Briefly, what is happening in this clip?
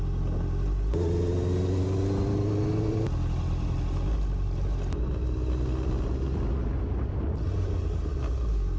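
Honda motorcycle engine running steadily under way, with wind rushing over the microphone.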